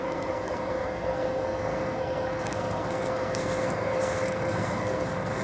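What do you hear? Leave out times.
New Holland TD5.110 tractor's diesel engine running steadily under load while pulling a mounted plough through the soil, with a constant engine hum.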